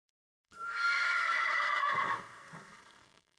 rambouillet, cheval hennissant
hennissement de cheval dans la foret de rambouillet